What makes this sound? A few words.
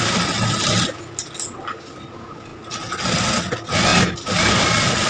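sewing machine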